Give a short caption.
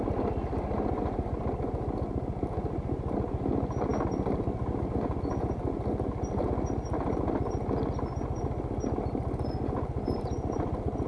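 Scooter engine running while it is ridden, with road and wind noise.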